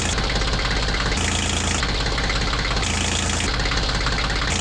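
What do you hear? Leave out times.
A vehicle engine idling with a steady low chug.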